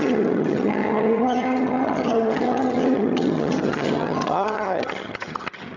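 Voices calling out in a large echoing hall, then one short rising-and-falling squeak of a fencing shoe sole on the piste about three-quarters of the way in, followed by several sharp taps of footsteps on the metal strip.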